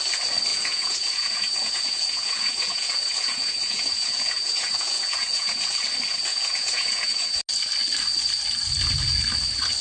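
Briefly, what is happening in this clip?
Insects droning steadily at one high pitch over faint rustling and ticks of work among cut bamboo.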